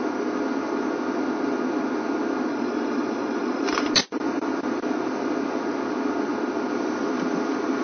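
Steady low background hum with a single sharp click about three and a half seconds in, followed by a brief drop in sound.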